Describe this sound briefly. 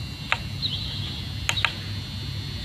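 Sharp push-button clicks on a handheld Zeppin RC lap timer as its results screens are stepped through.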